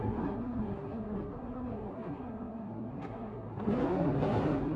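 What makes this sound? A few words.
road noise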